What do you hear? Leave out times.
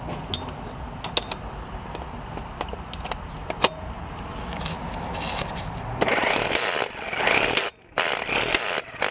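A 12-volt corded impact wrench running in about ten short, loud bursts as it runs a lug nut back onto a wheel stud.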